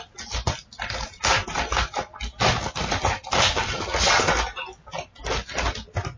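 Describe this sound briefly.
Trading card pack wrapper crinkling and tearing open, with cards handled.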